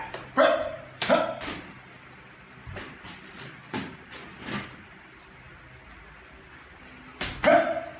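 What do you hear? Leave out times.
A dog barking in short, separate barks.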